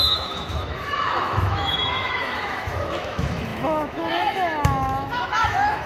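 A volleyball thudding on a hardwood gym floor and being struck hand-on-ball with a sharp smack near the end, as a serve goes over and is passed. Sneakers squeak against the floor, with players' voices ringing through a large hall.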